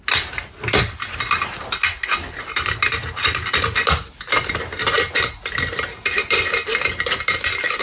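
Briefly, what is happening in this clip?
Metal hand tools clicking and scraping on the muffler and bolts of an aftermarket 372XP chainsaw as it is unbolted and taken apart, a dense run of irregular small clinks.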